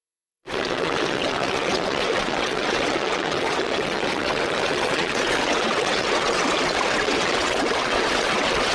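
River water rushing steadily over a shallow riffle, starting after a moment of silence at the very beginning.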